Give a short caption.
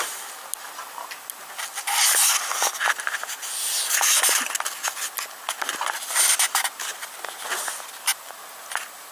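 Handling noise from a camera or phone being picked up and repositioned: scattered clicks and knocks with scraping and rubbing against the microphone.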